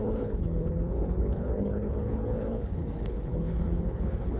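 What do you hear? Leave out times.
BMW 3 Series engine under full-throttle acceleration from a standstill, heard from inside the cabin.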